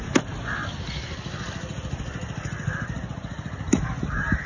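Two heavy cleaver chops into fish on a wooden log chopping block, a sharp knock each, the second about three and a half seconds after the first, over a steady low rumble.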